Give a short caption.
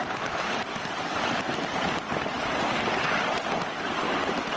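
Miniature ride-on railway train running along its track: a steady rattle and clatter of the cars' wheels and couplings, thick with small clicks.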